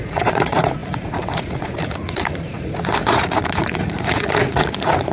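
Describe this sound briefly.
Clear plastic packaging bag crinkling and crackling in irregular bursts as the toy truck inside is handled and its cardboard header card is pulled at.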